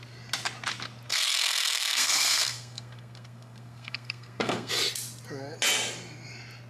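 Ratchet clicking for about two seconds, then a cordless ratchet's motor running for about a second as it spins a cam-drive sprocket bolt out of a Harley-Davidson Twin Cam engine. A few metal clicks follow as the sprocket and chain are handled.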